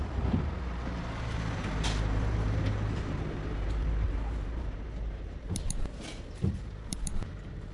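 MDF shoe cabinet's tilt-out drawers being flipped open and pushed shut, with sharp clicks and knocks from the drawer hinges and stops, mostly bunched in the second half, over a steady low hum.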